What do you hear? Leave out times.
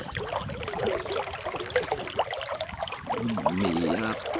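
Water sloshing and trickling around a person wading chest-deep in a muddy waterway while handling a fish and a mesh bag, with faint voices.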